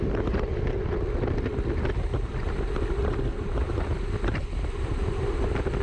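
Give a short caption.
Wind rushing over the microphone of a rider's onboard camera at bike-race speed: a loud, steady rush with a low buffeting rumble.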